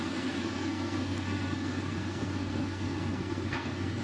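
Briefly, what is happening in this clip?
Heavy engines of a Demag H95 hydraulic face shovel and a FAUN K85.5 dump truck running steadily and loudly as the shovel digs and swings to load rock, with a few faint clicks and knocks.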